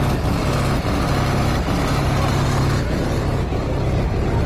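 Car audio subwoofers playing loud deep bass notes that step between pitches every second or so, with a harsh buzz over them.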